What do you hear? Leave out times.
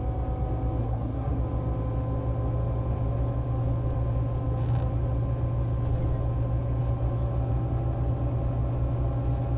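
Solaris Urbino 18 IV articulated bus with a DAF diesel engine and Voith Diwa 6 automatic gearbox, running at a steady speed with a low drone and a drivetrain whine.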